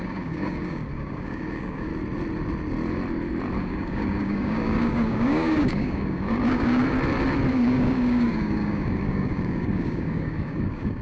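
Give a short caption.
A vehicle engine running loudly at a fairly steady pitch, rising in short revs several times and easing off, over a rough rumble.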